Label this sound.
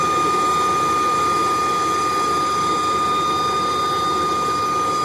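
furnace blower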